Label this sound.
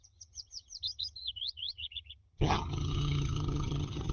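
tiger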